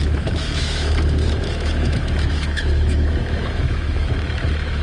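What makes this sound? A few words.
boat engine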